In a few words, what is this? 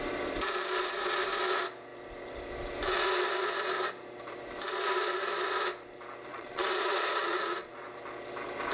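bench grinder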